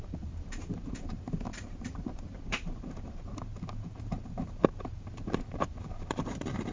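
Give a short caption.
Hands working wiring under a dashboard.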